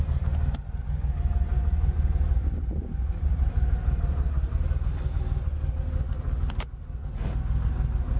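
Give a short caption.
Porsche 911 SC's air-cooled flat-six engine idling steadily, with a few sharp clicks and knocks over it.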